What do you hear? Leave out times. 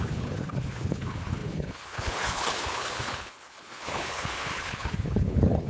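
Wind buffeting the microphone of a camera being skied downhill, with the hiss of skis sliding and carving over groomed snow.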